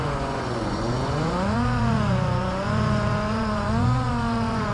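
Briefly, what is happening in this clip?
Corded palm sander wet sanding automotive clear coat with a 2000-grit disc, its motor whining steadily. The pitch keeps rising and falling as the sander is worked over the wet panel.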